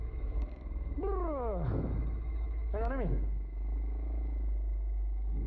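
125cc pit bike engine revving, its pitch falling steeply twice as the throttle comes off, once about half a second in and again around two and a half seconds in. Wind rumbles on the handlebar camera's microphone throughout.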